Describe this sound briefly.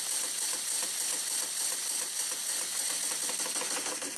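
1971 Bio-Fiz educational model steam engine running at a steady speed.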